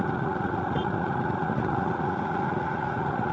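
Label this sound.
vehicle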